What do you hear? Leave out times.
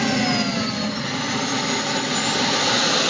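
Model jet gas turbine, a Kingtech 210, running in a 1/3.5-scale BAE Hawk: a steady rushing roar with high whining tones that slide up and down in pitch.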